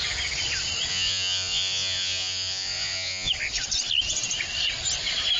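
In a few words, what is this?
birds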